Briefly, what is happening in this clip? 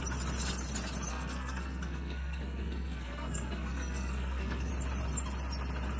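Heavy diesel earthmoving machine running steadily with a low hum.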